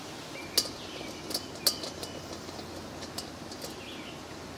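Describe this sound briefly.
Small birds chirping off and on, with scattered sharp clicks and knocks from the metal parts of a bobber-style kettle grill being put together with a cordless drill.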